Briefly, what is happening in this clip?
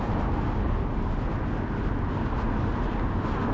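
City street traffic: passing vehicles heard as a steady wash of noise with a low rumble underneath.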